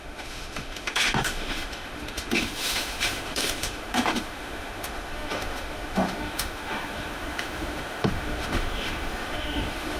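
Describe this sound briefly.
Cordless drill-driver driving screws into the floor, in three short bursts of several quick trigger pulses each, with small clicks and handling knocks in between.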